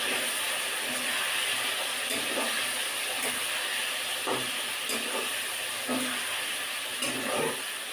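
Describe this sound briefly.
Pieces of lote fish sizzling in hot oil and masala in an iron kadhai, a steady frying hiss. Scattered clicks and knocks of fish pieces and a metal spatula against the pan break through it.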